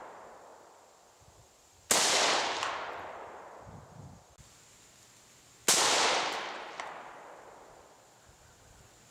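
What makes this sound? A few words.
rifle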